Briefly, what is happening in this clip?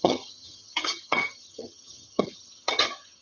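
Green bird's-eye chillies, garlic, ginger and curry leaves sizzling in hot sesame oil, with a steady hiss, while a steel spoon stirs and scrapes the pan in a series of sharp strokes. This is the sautéing stage of the tempering for a lime pickle.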